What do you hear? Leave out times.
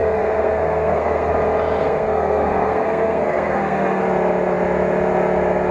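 UAZ-469 engine revved up and held at high revs under load while towing a swamped Lada Niva out of deep water on a rope.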